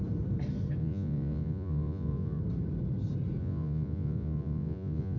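Steady cabin roar of an airliner on its landing approach, heard inside the cabin beside the wing: the turbofan engine and rushing air making a loud, even, deep rumble.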